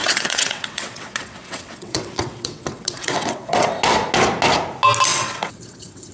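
Nacho chips rustling as they are poured from the bag onto a pan, then a run of sharp clicks and clatters of chopsticks and kitchenware for a few seconds.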